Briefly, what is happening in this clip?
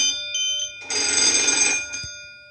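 Electric fire alarm bell, driven by the Napco GEM P-801 panel's bell output, ringing in repeated bursts during a fire alarm.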